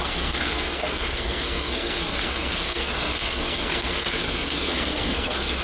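Chopped onion and green bell pepper sizzling in a lightly oiled non-stick pan, a steady hiss, while a spatula stirs them, with light irregular clicks and scrapes against the pan.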